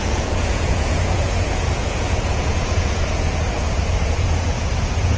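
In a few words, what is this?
background noise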